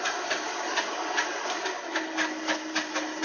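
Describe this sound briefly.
19-year-old Vitamix blender running steadily with a fast rattle, grinding coconut flakes into creamy coconut butter.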